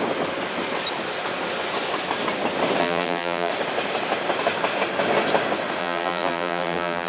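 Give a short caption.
Potash train's covered hopper cars rolling past, their steel wheels clattering steadily over the rail joints.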